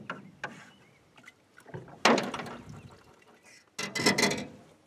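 A wet landing net is swished and shaken out in an aluminium jon boat, making two loud splashing rushes, about two and four seconds in, with water dripping and rattling off the mesh. A few light knocks sound in the first second.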